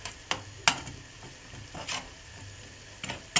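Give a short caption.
A spatula tapping and scraping against a frying pan as ground beef is stirred, about a dozen irregular clicks over a faint sizzle from the browning meat.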